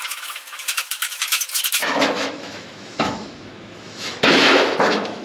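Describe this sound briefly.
Tin snips cutting through thin 5V sheet-metal roofing, a fast crackling crunch.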